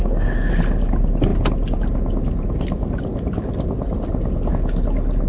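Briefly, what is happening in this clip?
Steady low rumble and wash of a small boat at sea, with scattered faint light clicks as a small jig lure is handled.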